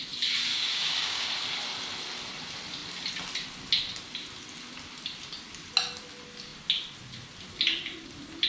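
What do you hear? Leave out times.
Vegetable fritter batter frying in a wok of hot oil: a steady sizzle with frequent sharp pops and crackles of spattering oil.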